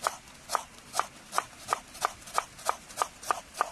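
Kitchen knife chopping a red onion on a wooden cutting board. About eleven sharp, even strokes come at roughly three a second and get slightly quicker toward the end.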